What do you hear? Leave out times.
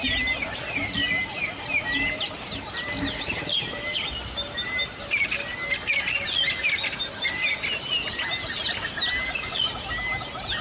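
A chorus of birds chirping and trilling.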